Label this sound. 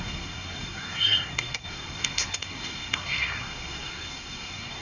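cat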